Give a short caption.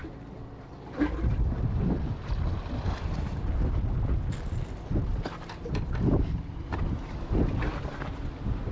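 Wind buffeting the camera microphone in a deep, gusting rumble.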